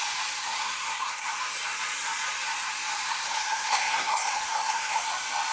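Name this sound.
toy train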